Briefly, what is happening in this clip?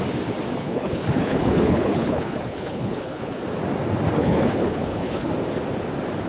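Sea waves washing.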